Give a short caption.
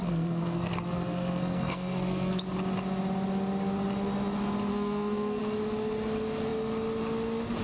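Race car engine heard loud from inside the stripped, gutted cabin, pulling hard through the gears.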